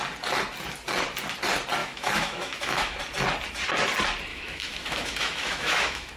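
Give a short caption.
Serrated bread knife sawing back and forth through a crusty sourdough loaf, the crisp crust crackling under each stroke.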